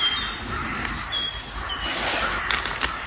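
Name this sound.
bird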